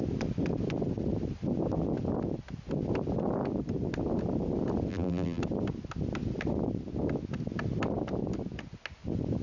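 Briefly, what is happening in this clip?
Small carving axe chopping a wooden spoon blank on a chopping block.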